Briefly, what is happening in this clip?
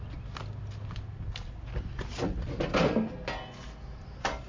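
A steady low electrical hum.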